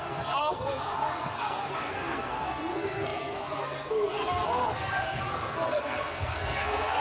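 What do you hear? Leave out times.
Basketball being dribbled on a hardwood gym floor, the bounces thudding repeatedly, under the constant chatter and shouts of a courtside crowd echoing in a large gym.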